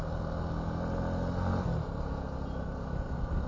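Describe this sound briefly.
Suzuki V-Strom 250 motorcycle engine running under way.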